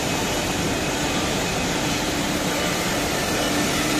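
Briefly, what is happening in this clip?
Four-head CNC nesting router running and cutting industrial board, giving a constant hum over a steady rush of machine and dust-extraction noise.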